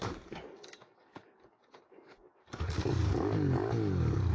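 Kick-start clatter on a monkey bike's Lifan 110cc four-stroke engine, then the engine catches about two and a half seconds in and runs with a brief blip of revs. Its idle has been turned down, which the rider thinks leaves it short of revs.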